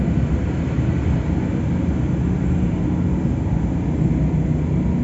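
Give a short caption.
Steady low rumble of background noise, even throughout, with no distinct events.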